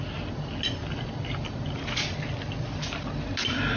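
A metal eating utensil clinking lightly against a dish three times, about a second and a half apart, the last clink the loudest, over a low steady room hum.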